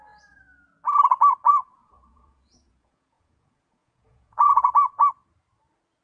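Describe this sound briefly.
Zebra dove (perkutut) cooing.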